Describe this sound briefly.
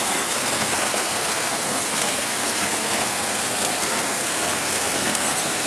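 Heavy rain pouring down steadily, a dense, even hiss that does not let up.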